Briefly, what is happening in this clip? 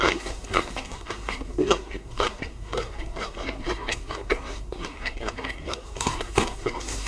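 Close-miked chewing and crunching of spicy green papaya salad with rice noodles: a dense, continuous run of crisp crunches.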